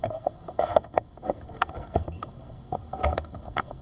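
Irregular clicks, taps and short rustles of hands handling the quadcopter close to the camera's microphone.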